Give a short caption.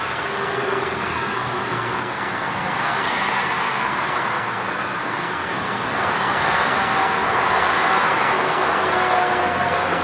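Steady rush of motorway traffic: cars and vans passing at speed on a multi-lane autobahn.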